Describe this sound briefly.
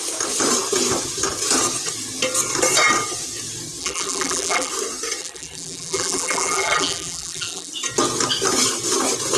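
Onion, tomato and spice masala sizzling as it fries in a metal pot, while a spoon stirs it, scraping and clinking against the pot at irregular moments.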